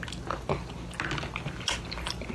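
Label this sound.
chewing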